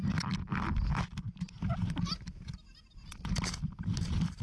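Fast-forwarded sound of a person shifting and sliding on a wet inflatable: irregular vinyl squeaks and rubbing, with a short lull about three seconds in.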